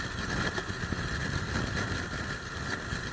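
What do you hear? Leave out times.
Suzuki Bandit motorcycle riding at steady speed, its engine running under a continuous rush of wind on the microphone from a strong crosswind.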